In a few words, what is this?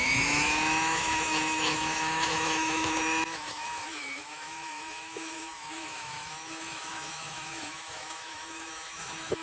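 power tool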